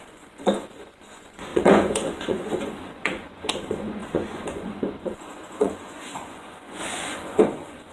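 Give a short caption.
Scattered clicks and knocks from hands working on a red plastic 12-gauge birdshot shell, opening its plastic wad and taking out the lead shot.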